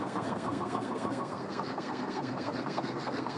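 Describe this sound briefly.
Belt-driven horizontal log frame saw cutting through a log: the blade rasps back and forth in a rapid, steady rhythm over the running drive gear.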